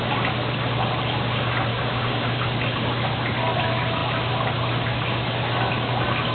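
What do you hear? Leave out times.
Koi pond water trickling steadily over a low, even hum, with a few faint tones from metal tube wind chimes.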